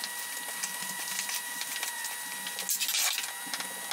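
Wooden boards handled on a workbench during a glue-up: quiet small ticks and rustles, then a short cluster of knocks and clicks about three seconds in, over a faint steady high whine.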